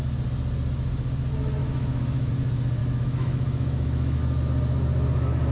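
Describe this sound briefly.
LIRR diesel passenger train pulling out: a steady low diesel engine drone under wheel-on-rail rolling noise and intermittent clicks.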